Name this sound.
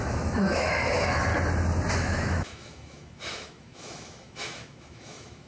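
breathing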